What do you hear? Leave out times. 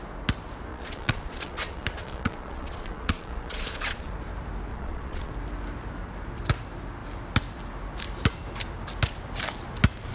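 A basketball bouncing on an asphalt court, with trainers scuffing and scraping on the surface.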